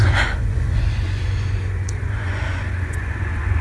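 A person sniffing a fleece blanket: one short breathy sniff near the start, over a steady low hum.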